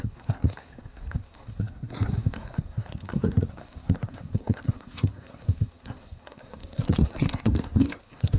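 Footsteps walking, a run of short knocks a few a second, loudest about six and a half seconds in.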